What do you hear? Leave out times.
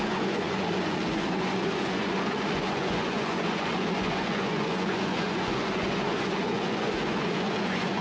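A vacuum truck's engine idling.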